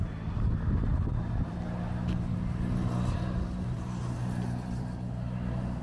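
Steady low hum of an idling vehicle engine, setting in about one and a half seconds in after a short stretch of low rumble.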